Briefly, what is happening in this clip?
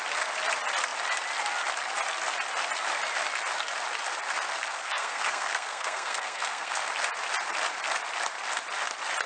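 A large indoor audience applauding steadily.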